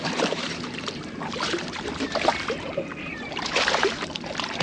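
Water splashing and sloshing around a small fishing boat, with many irregular knocks and clicks and a few louder splashes about two and four seconds in.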